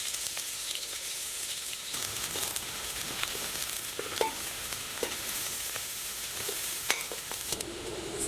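Sliced onions sizzling in hot oil in a large metal kadhai while being stirred, with a metal spatula scraping and clinking sharply against the pan a few times. The sizzle drops away near the end.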